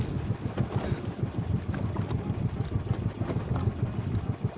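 Wind rumbling on the microphone over the wash of sea water around a small fishing boat, a steady uneven noise.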